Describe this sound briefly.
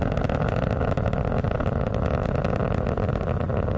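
Space Shuttle launch roar from the solid rocket boosters and three main engines in ascent: a steady, crackling rumble.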